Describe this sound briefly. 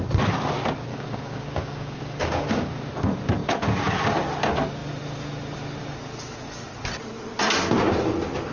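Kitchen work sounds: repeated knocks and clatter of tools, dishes and containers over a steady low hum from kitchen equipment.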